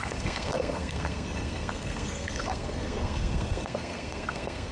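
Small drips and splashes with light water lapping on the surface of a muddy creek, one sharper splash just under a second in.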